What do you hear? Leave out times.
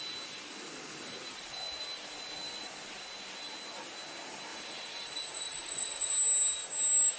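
Kingtech K-210 G4 micro turbine jet engine running on a test stand, a high-pitched whine over a steady rushing exhaust.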